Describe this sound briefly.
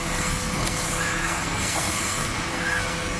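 Beauty-blender sponge making machine running.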